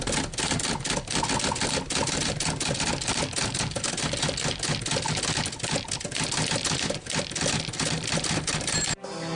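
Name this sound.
typewriter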